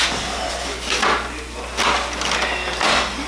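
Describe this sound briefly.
Plastic casing and top cover of a Brother MFC-9340CDW colour LED laser printer being handled and lifted open by hand: about five short scrapes and clicks.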